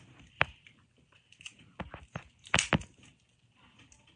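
A few sharp taps and clicks close to the microphone, two near the start and a quick cluster about one and a half to two and a half seconds in, from small craft items being handled on a tabletop.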